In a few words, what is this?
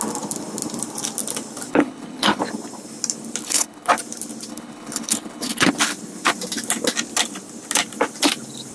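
dashboard trim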